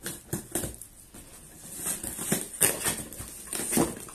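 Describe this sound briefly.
Cardboard shipping box being opened by hand, its packing tape pulled off the top.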